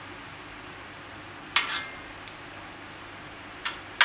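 A metal spatula knocking against a metal wok: three short, sharp clinks, about two seconds apart and then two close together near the end, the last the loudest, over a steady background noise.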